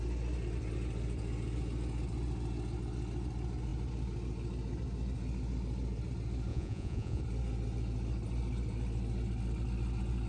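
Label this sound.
car engine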